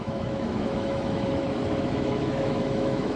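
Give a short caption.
Indian Railways WAP-7 electric locomotive moving off slowly, with a steady hum and whine from its electrics and running gear.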